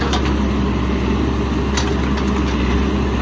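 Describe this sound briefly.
Caterpillar 416F backhoe loader's diesel engine running steadily with a deep hum, with a few faint clicks over it.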